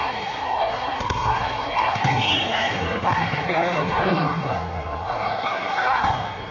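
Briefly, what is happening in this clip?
Volleyball rally in a gymnasium: the ball being struck and bouncing on the hardwood court, among players calling out and spectators talking and shouting, all echoing in the hall.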